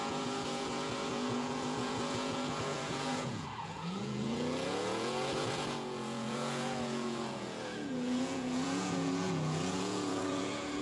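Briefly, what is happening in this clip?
Third-generation Chevrolet Camaro's engine revved hard through a burnout, its rear tires spinning and screeching on the pavement.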